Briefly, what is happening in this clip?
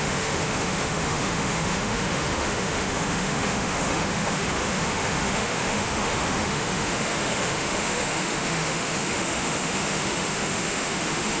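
Fireworks barrage (vedikettu) so dense that the explosions merge into a steady, unbroken noise, with no separate bangs standing out.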